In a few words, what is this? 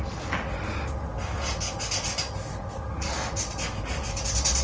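marker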